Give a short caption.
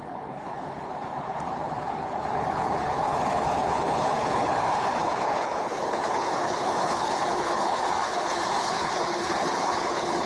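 Great Western Railway HST, a Class 43 diesel power-car train, passing through the station on the main line.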